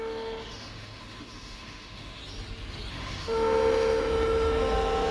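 Locomotive horn of an Indian Railways train: a steady single-pitch blast that stops less than half a second in, then a second, louder and longer blast from about three seconds in, over a low rumble.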